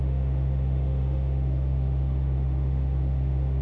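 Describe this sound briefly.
Steady low mechanical hum of running machinery.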